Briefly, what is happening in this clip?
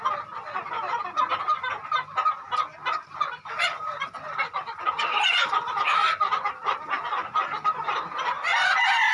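A large flock of Sonali chickens clucking and chattering continuously.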